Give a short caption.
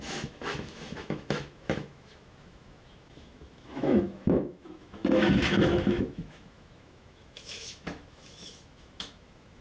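Knocks and clatter of plywood drawer parts being handled.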